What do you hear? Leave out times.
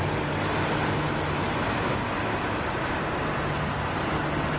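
Heritage passenger carriages rolling slowly past on their wheels and rails, a steady rumble.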